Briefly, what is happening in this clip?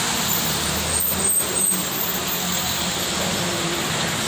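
Steady road traffic noise from cars and motorbikes.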